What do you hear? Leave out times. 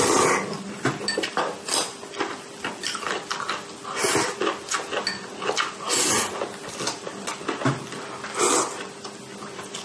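Close-up eating: chopsticks clicking and scraping against a ceramic rice bowl as rice is pushed into the mouth, with wet chewing and lip-smacking. Several louder scraping, slurping bursts stand out among the small clicks.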